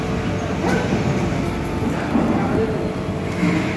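Indistinct voices talking, with a steady low background rumble.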